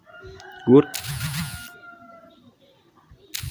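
A voice says "good" once, about half a second in. Behind it a faint call holds one steady note for about two seconds over a short burst of hiss, and a few brief noisy bursts come near the end.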